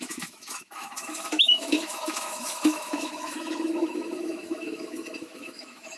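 Water running steadily, starting about a second in after a few light clicks and a short squeak, and easing off near the end.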